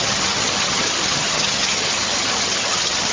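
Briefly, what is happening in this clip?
Hail and torrential rain pelting a street and pavement: a dense, steady hiss of stones and drops striking wet asphalt.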